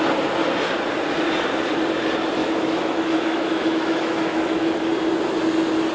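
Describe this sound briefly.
Boeing 787-8 Dreamliner's GEnx-1B turbofan engines at taxi power.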